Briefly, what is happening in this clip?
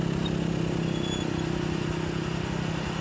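Heavy vehicle engines on a steep climb, most likely big diesel buses.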